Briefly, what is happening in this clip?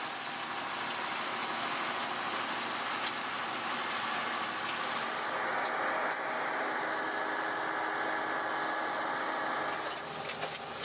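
The converted Agrifac ZA-215 beet harvester's engine running steadily under load while the Forigo power harrow beneath it churns the soil. The sound shifts abruptly a few times.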